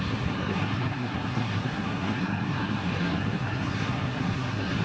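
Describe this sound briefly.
A John Deere combine running under load while harvesting corn: a steady, loud machine drone of engine and threshing with several constant humming tones, unchanging throughout.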